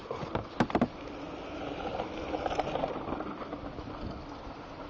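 Steady rushing wind and handling noise on a camcorder microphone, with a few sharp knocks about half a second in.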